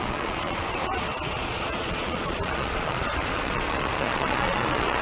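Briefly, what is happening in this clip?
Mercedes-Benz OH 1626 coach pulling away and passing close by, its diesel engine and tyres heard as a steady, noisy rumble that grows a little louder as it goes past.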